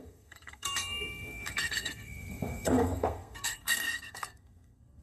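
Loose metal transmission parts, bolts and clutch fork hardware, clinking against each other as they are handled and dropped. A clink about a second in rings on for about two seconds, followed by a heavier knock and a short flurry of clinks.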